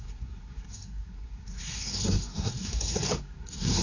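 Soft clinking and rattling of a beaded necklace with a heavy metal pendant being handled, in a few short clusters from about one and a half seconds in.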